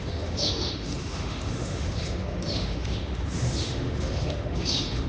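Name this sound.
bird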